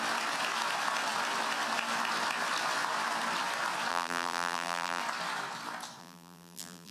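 Large audience applauding, steady, then dying away about six seconds in.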